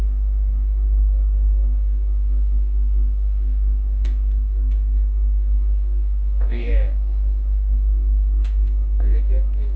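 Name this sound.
mains hum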